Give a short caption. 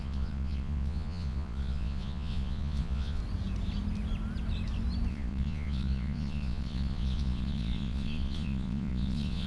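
Birds calling.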